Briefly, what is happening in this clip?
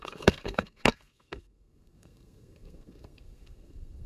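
Small metal screws and hardware clinking and rattling as they are handled and sorted.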